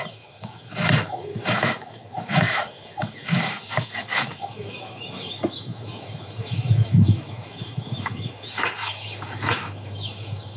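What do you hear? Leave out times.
Kitchen knife cutting an onion on a wooden cutting board.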